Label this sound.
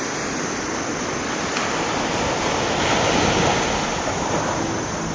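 waves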